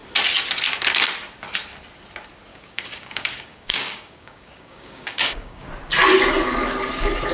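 Paper crinkling, then a single sharp scissor snip through a flower stem. Near the end, water poured from a cup into a vase, splashing steadily for about a second and a half.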